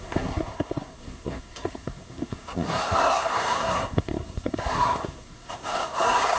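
Low-angle jack plane run on its side along a shooting board, trimming the edge of a thin wooden guitar end-wedge strip: light knocks and scrapes at first, then two longer hissing shaving strokes, one about halfway through and one near the end.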